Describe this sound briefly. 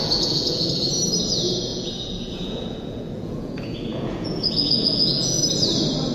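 Caged songbird singing high, quick phrases of trills and whistles, one after another with short pauses, over a low steady room noise.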